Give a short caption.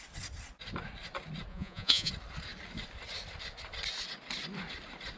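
Repeated rubbing and scraping of rope against a mule's pack saddle and panniers as a load is lashed on, with a few sharper clicks and an uneven low rumble underneath.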